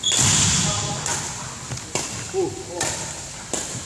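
Badminton rally sounds in a large hall: a loud hit with ringing echo just under half a second in, then sharp racket-on-shuttlecock hits roughly once a second. Quick footsteps and shoe sounds on the wooden court and a short vocal sound come between the hits.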